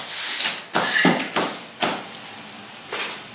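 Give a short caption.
Workshop clatter: irregular knocks, clanks and scraping as a steel work bench fitted with new casters is handled and rolled across a concrete floor.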